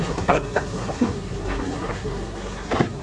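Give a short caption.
Engine hum from inside a moving vehicle, steady and low, with irregular knocks and rattles.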